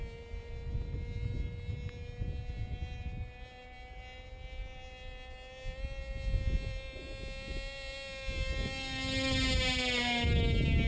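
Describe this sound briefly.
Small Cox two-stroke glow engine on a homemade flying-wing model buzzing at high revs in flight.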